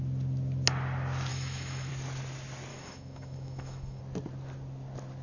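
Footsteps on loose sand, walking away from a lit firecracker, over a steady low hum. About half a second in, a click is followed by an even hiss that cuts off sharply two seconds later.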